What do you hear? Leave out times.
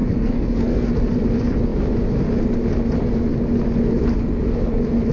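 Wind buffeting the microphone and tyre noise from a fat-tyre bicycle rolling on asphalt, under a steady hum.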